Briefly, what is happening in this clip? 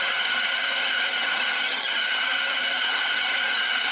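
Bandsaw cutting through a thick block of wood, a steady whine with a rasping cut.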